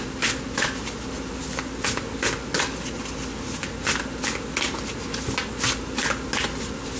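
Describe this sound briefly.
A deck of tarot cards shuffled by hand.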